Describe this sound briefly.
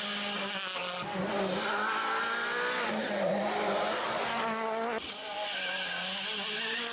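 Rally cars driven hard on a tarmac stage, their engines revving up and down through the gears as they pass. The sound is a string of short clips that change abruptly several times.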